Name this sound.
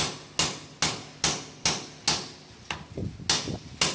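hammer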